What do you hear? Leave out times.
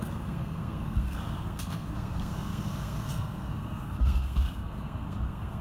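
Mercedes-Benz Citaro II city bus heard from inside: its engine and drivetrain running as the bus moves off and drives along.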